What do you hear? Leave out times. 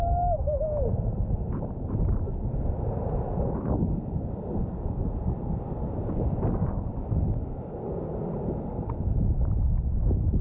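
Strong wind buffeting an action camera's microphone, mixed with the rush of water under a kitesurf board riding over chop.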